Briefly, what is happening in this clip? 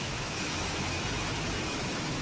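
F-35B's jet engine and lift fan running at hover power for a vertical landing: a loud, steady roar with a faint high whine over it.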